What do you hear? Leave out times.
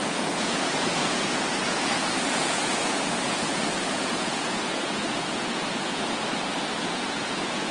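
Small ocean waves breaking and washing up the beach.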